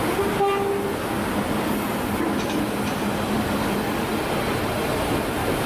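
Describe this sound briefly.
A train passing at close range: a steady rumble with the clatter of wheels over the rail joints.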